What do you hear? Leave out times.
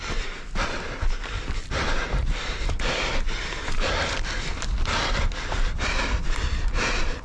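A runner panting hard, with rhythmic running footsteps, close to a head-mounted microphone, over a steady low rumble.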